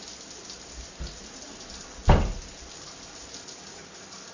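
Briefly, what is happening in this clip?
Steady patter of falling water.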